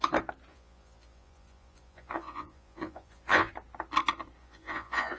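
Sharp metallic clicks and snaps as a flat screwdriver pries the copper stator coils off a Seagate hard drive's built-in spindle motor, breaking them away piece by piece. The clicks come in small clusters, with the loudest snap a little before three and a half seconds in.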